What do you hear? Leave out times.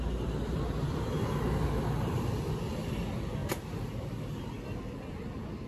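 City street traffic.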